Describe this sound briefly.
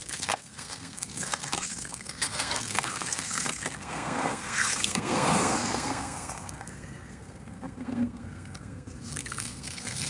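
Lumps of sand-and-cement crumbled by hand over a basin of water: crunching, with grit trickling and pattering into the water. It comes in spells with a couple of quieter lulls and a few sharp clicks.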